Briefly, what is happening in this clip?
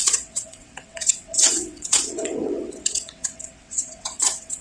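Corrugated cardboard crackling and snapping in irregular small clicks as die-cut letter pieces are pushed out of a cut sheet by hand.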